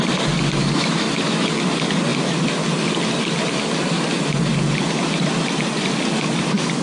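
Baitcasting reel cranked to retrieve a lure, giving faint, irregular light ticking.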